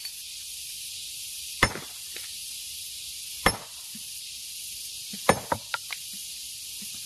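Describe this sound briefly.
Hammer striking rock to break stone by hand.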